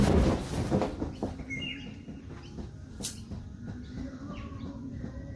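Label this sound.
inflatable toy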